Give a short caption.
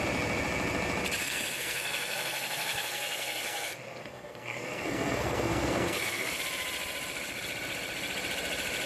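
A sewing machine's small electric motor spins up a sanding disc.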